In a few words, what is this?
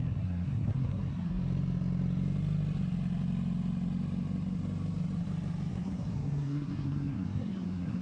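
motorcycle engine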